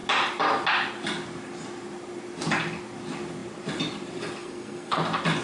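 Short clicks and scrapes of a hand tool tightening the screws on an office chair's frame, coming in irregular little clusters.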